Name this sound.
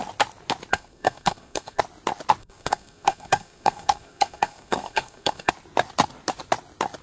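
footfalls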